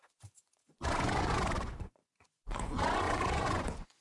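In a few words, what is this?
horse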